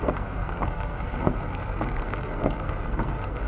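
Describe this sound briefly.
Rain pattering on the car's windshield and roof, heard from inside the car: a steady hiss with many irregular drop ticks over the low rumble of the car driving on the wet road.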